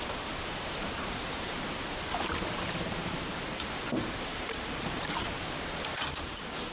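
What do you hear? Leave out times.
Steady, even hiss of wind on the microphone.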